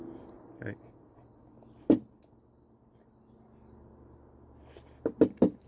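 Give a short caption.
Crickets chirping steadily in a fast pulsing trill. A few short sharp sounds stand out.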